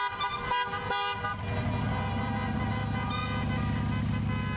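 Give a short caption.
Many car horns honking at once, several held and overlapping tones at different pitches sounding without a break, as a line of cars drives past.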